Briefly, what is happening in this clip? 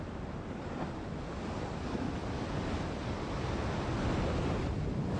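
Sea surf washing steadily, with wind on the microphone.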